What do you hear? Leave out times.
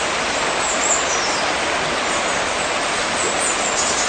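Steady rush of a small stream's flowing water.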